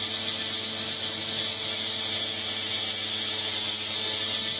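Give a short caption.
Metal lathe running with a belt-driven tool-post grinder: a small electric motor spins an abrasive cut-off disc that grinds into the spinning bolt blank, making a steady whine over a grinding hiss.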